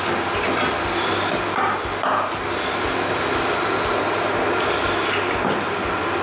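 Knife cutting and scraping through roast chicken on a wooden chopping board, with two sharper knocks of the blade on the board about one and a half seconds in.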